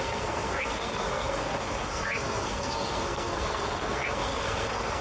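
Three short rising calls of the European nightjar in flight, about a second and a half apart, over a steady background hiss.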